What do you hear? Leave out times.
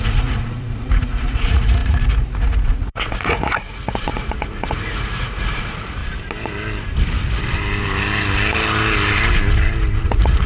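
Off-road race vehicle engine running at a distance, its pitch wavering up and down as it revs.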